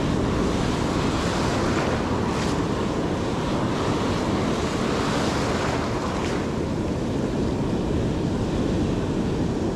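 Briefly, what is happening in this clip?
Ocean surf breaking and washing up the beach as a steady rush, swelling louder a few times as waves come in.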